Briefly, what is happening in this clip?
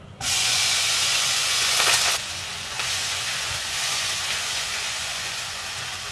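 Grated coconut frying in hot ghee in a nonstick kadai.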